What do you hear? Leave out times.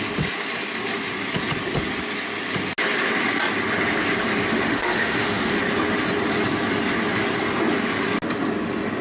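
Food-stall kitchen sounds: a steady hiss with scattered clinks and knocks of dishes and utensils.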